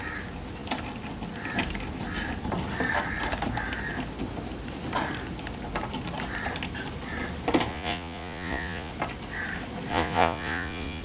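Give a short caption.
Small clicks and taps of a screwdriver and wire being worked on a washing machine selector switch terminal while a red wire is fastened.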